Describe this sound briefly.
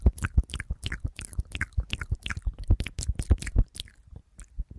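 Close-miked wet mouth sounds: rapid lip smacks, tongue clicks and licking right on the microphone capsules of a handheld recorder.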